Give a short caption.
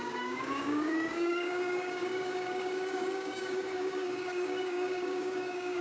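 Countertop blender puréeing a whole apple with mustard and balsamic vinegar.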